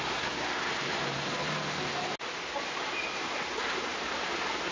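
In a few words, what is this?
car engine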